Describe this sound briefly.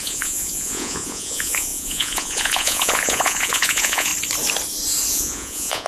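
Small plastic mist spray bottles being pumped close up.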